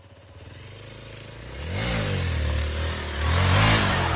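Hero XPulse Rally Edition's single-cylinder engine pulling under throttle, its revs rising and falling twice, over wind and road noise. It starts faint and grows louder, loudest near the end.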